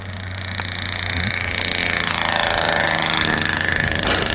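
Motor and propeller of a small radio-controlled airplane whining as it comes in to land. The whine grows louder and sweeps in pitch as the plane passes close about three seconds in, then eases off. A short knock near the end is its wheels touching the grass.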